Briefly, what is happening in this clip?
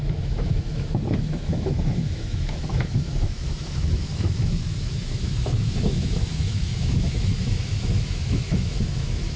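Automatic car wash heard from inside the car: cloth wash strips slap and scrub against the windshield and body amid hissing water spray.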